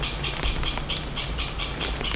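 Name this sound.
animal call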